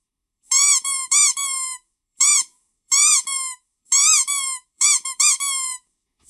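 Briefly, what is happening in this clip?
Rubber squeaky dog toy squeezed again and again: a long series of high squeaks, some in quick pairs, each bending up and back down slightly in pitch.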